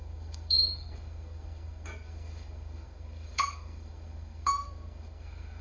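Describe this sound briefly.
African grey parrot giving four short, sharp squeaks, each dropping quickly in pitch, the first higher than the others, over a steady low hum.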